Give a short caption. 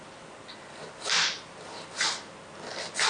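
Kitchen knife chopping a red onion into small pieces on a wooden cutting board: sharp, unevenly spaced chops.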